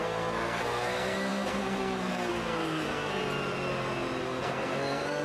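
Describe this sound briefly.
Porsche 997 GT3 Cup's 3.6-litre flat-six heard from inside the cabin, its revs climbing and falling again several times while driving.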